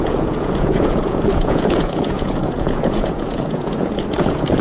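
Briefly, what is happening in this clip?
Fat-tire electric bike riding over a rough dirt trail: the tyres rumble over the ground while the bike rattles and knocks over bumps.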